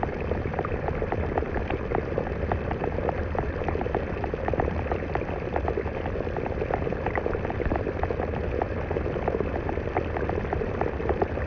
SBG, Gorg Negre - Torrent del Infern (hidro3)
Exploración con hidrófonos del torrente y la cascada.
Sobremunt, Spain, 20 July 2011, ~15:00